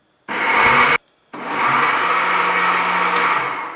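Electric mixer grinder with a steel jar grinding cashews, sugar and paneer into a paste. It runs in a short burst of under a second, stops briefly, then runs again for about two and a half seconds before winding down near the end.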